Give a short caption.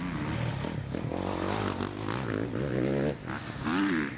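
Motocross bike engine revving hard, its pitch climbing and falling again and again with throttle and gear changes, with a few brief drops when the throttle is shut.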